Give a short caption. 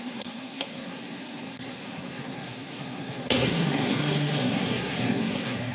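Wooden strips clicking and knocking as they are set down on a plywood board.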